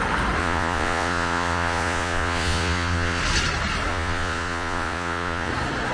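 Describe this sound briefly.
Road traffic on a seafront road: a steady background of cars.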